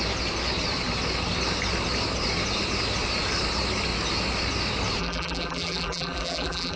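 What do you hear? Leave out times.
Birds chirping: a dense, unbroken run of short high chirps.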